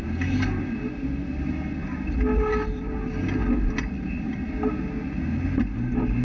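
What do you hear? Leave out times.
Off-road 4x4's engine running at low revs as it crawls over a rocky trail, with scattered knocks and clunks as the tyres and chassis go over rocks.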